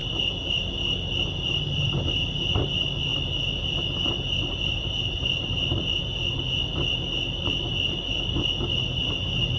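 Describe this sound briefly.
Crickets chirping in a steady, unbroken high-pitched chorus, with a faint low rumble underneath.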